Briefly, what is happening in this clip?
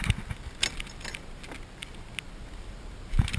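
Scattered sharp clicks and dull knocks of fishing gear being handled against a plastic kayak while a hooked fish is fought at the side.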